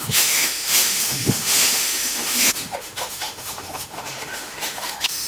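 Steel trowel scraping cement mortar across a concrete wall: a steady rasp for about two seconds that stops abruptly, followed by faint scattered clicks.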